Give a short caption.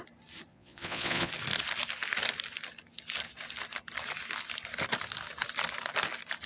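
Plastic courier mailer bags crinkling and tearing as they are handled and cut open with scissors.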